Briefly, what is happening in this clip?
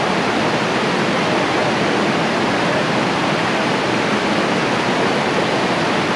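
Rushing water, such as a fast creek or waterfall, making a loud, steady, even rush with no let-up.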